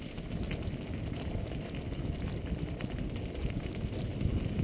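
Mountain bike riding a dirt track heard on a bike-borne camera: steady wind rumble on the microphone and tyre noise, with scattered small clicks and rattles from the bike over the rough ground.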